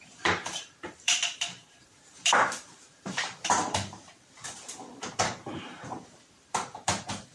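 Plastic clicks and knocks of hand-blender parts being handled and fitted together: the motor unit and lid of a chopper bowl being set and clicked into place on the bowl, which stands on a towel. One sharper knock comes about two seconds in. The motor is not running.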